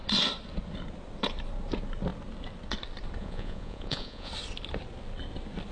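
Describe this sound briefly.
Close-miked eating with the fingers.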